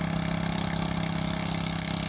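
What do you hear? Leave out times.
Blue 14 hp Ford garden tractor's engine running hard under load as it drags a weight-transfer pulling sled.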